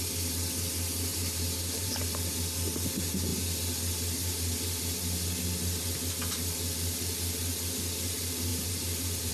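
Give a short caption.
Ground beef frying in a pan, a steady sizzling hiss.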